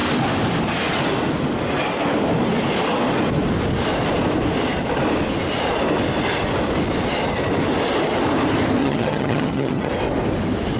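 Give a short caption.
CSX intermodal freight train's flatcars, loaded with trailers and containers, rolling past at close range: a steady, loud noise of steel wheels on rail.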